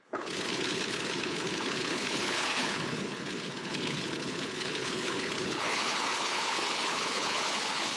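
Steady rain noise heard from inside a kei van on a wet road. It cuts in suddenly about half a second in.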